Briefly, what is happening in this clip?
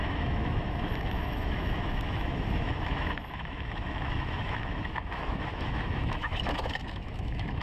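Mountain bike riding fast down dirt singletrack, heard through a camera on the bike or rider: steady wind buffeting the microphone over the rolling tyres and rattle of the bike. A few sharp knocks come from bumps in the trail.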